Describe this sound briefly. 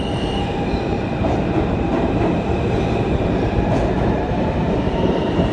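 R160 subway train pulling out of the station and running past, its electric propulsion whining in several high tones that shift in pitch as it speeds up over the rumble of wheels on the rails.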